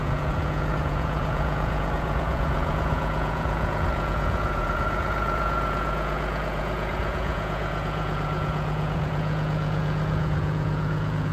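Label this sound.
truck engine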